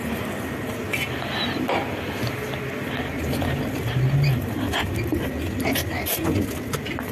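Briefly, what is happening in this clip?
A small glass pressed into soft dough on an aluminium baking tray: scattered light clicks and taps as the glass and hand touch the tray.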